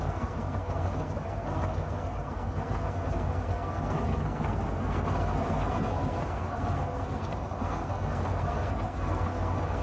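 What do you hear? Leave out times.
Small milling machine running steadily.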